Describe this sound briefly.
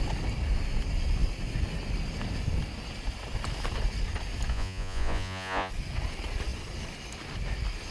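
Wind rushing over the microphone and tyres rumbling on a dirt trail as a downhill mountain bike rides at speed, with a few sharp knocks from the bike.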